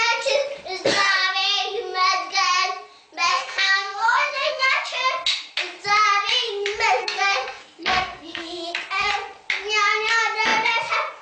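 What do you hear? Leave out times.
A young child singing, a high voice in short phrases with wavering held notes and brief breaks between phrases.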